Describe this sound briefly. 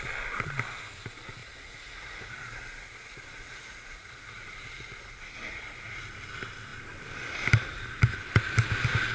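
Jones Hovercraft 152 snowboard carving on groomed snow: the edge scrapes and hisses over the snow while wind buffets the camera's microphone with low thumps.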